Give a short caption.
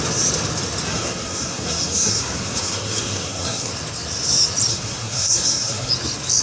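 Freight train wagons rolling past on the rails, a low rumble and wheel clatter that fades steadily as the last wagons and the brake van move away.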